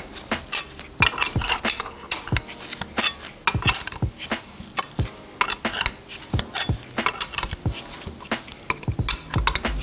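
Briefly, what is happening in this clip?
Steel spanner wrench clinking against the threaded preload collar of an ISC N1 coilover as the collar is worked up the threaded shock body.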